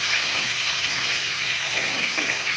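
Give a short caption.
Pieces of marinated broiler chicken sizzling and crackling steadily as they fry in hot oil in a pan, browned and nearly done.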